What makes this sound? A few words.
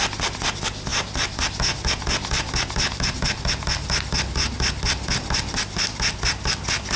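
pencil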